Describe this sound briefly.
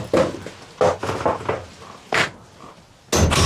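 A metal-framed sliding glass door being opened and shut and a rolling suitcase being brought in. It makes a series of knocks and thuds.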